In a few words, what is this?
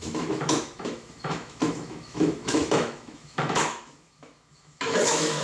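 blender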